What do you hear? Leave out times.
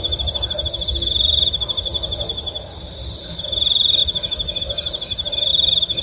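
Night insect chorus of crickets and belalang kerek calling back and forth.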